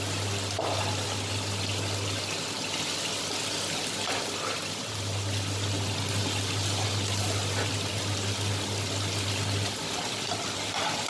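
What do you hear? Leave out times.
Chicken, onion and garlic sizzling in a hot wok as they are stir-fried.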